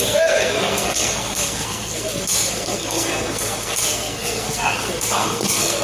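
A sepak takraw ball being kicked back and forth in a rally: several sharp knocks, irregular and about a second apart, over steady crowd chatter and calls.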